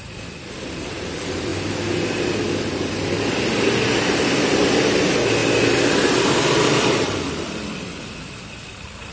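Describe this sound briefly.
Off-road 4x4's engine revving hard under load as it climbs a steep muddy track.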